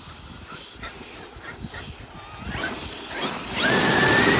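Electric RC monster truck coming up fast about three and a half seconds in: its brushless motor whine rises in pitch and then holds steady, over a loud rushing scrape from the tyres and the rake dragged behind it on the pavement.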